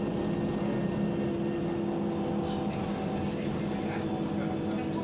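Inside an Isuzu Citibus under way: the engine and drivetrain drone steadily, with a few held whining tones over road noise.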